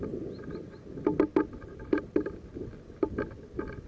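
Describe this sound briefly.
Great tit hammering a seed held under its feet, its beak tapping on the wooden feeder tray in quick runs of taps with pauses between.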